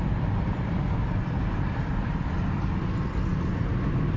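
Steady rumble of road, tyre and engine noise heard from inside a car's cabin while it cruises at freeway speed.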